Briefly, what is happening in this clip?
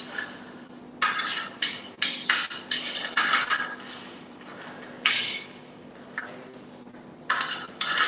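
A metal spoon scraping and clinking against a stainless steel frying pan as quinoa is stirred, in irregular short strokes with pauses between.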